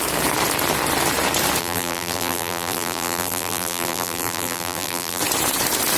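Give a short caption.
Heavy rain falling steadily, a dense even patter on surfaces.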